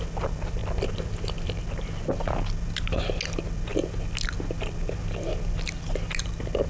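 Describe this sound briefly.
Close-miked chewing and wet mouth sounds of soft vegetable khichuri eaten by hand.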